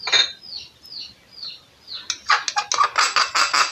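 A small bird chirps repeatedly in the background, short falling chirps about twice a second. From about two seconds in, rapid clicking and clinking of a spoon and glass bowls takes over as the loudest sound.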